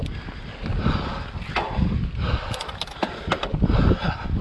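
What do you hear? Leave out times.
Mountain bike rolling fast down bumpy slickrock: wind buffets the camera microphone, and tyres on rock and the bike's chain and frame clatter in frequent knocks.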